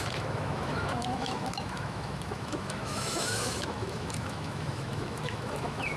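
Close-up eating sounds of grilled quail being chewed and picked at by hand: a scatter of small wet clicks and smacks over a steady low hum, with a short hiss about halfway through.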